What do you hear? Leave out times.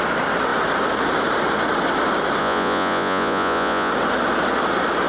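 John Deere PowerTech 4.5 L four-cylinder turbocharged diesel running steadily and loud, driving a 100 kW MTU standby generator under load from a portable load bank.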